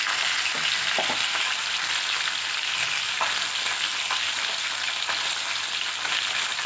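Fish pieces rubbed with salt and turmeric shallow-frying in hot mustard oil in a kadai: a steady sizzle with a few small pops.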